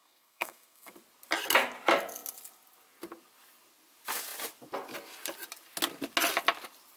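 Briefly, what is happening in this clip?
A dull kitchen knife slicing an onion. The blade knocks on the cutting board in irregular strokes with short pauses between them, along with the rustle of onion pieces being handled.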